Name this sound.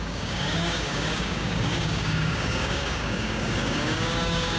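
crane engine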